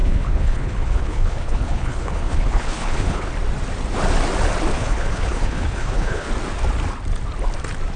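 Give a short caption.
Wind buffeting the microphone over the steady wash of sea waves on rocks.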